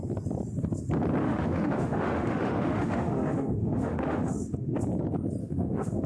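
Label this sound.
footsteps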